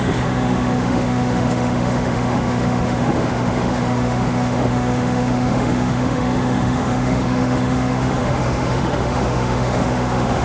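Fiat Abarth 1000 OT Spider's tuned inline four-cylinder engine running at a steady cruise while driving, heard from the open cockpit with wind and road noise over it.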